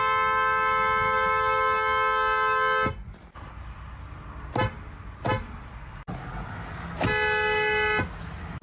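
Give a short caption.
Kia car horns from several different cars, sounded from the steering-wheel pad.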